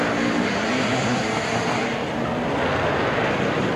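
Motocross sidecar outfit's engine running hard, its pitch wavering up and down as the throttle changes, over the steady noise of other race engines.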